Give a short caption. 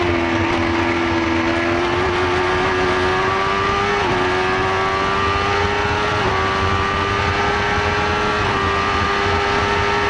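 Onboard sound of a shortcar's motorcycle engine racing at high revs, with quick upshifts through the gears.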